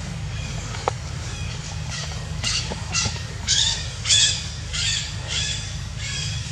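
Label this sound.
animal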